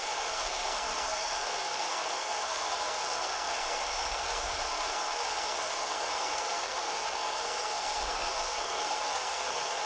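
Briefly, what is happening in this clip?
8 mm film projector running: a steady mechanical whir with a constant hum.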